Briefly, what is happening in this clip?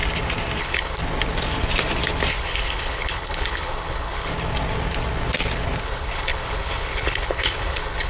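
Paper strips being handled and pressed together by hand: quiet, irregular crisp crinkles and clicks.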